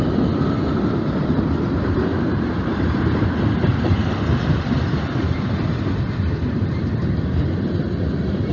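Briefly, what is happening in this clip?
Cars of a mixed freight train (boxcars, tank cars, flatcars) rolling past at close range: a steady rumble of steel wheels on rail with the clickety-clack of wheels over the rail joints.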